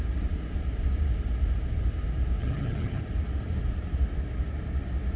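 Steady low rumble and hiss of a four-wheel-drive vehicle driving on snowy roads, heard from inside the cab.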